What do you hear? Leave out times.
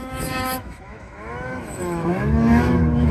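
Ski-Doo 850 Turbo snowmobile's two-stroke engine running through an RPM chambered titanium muffler, revving up and down as the sled rides through powder.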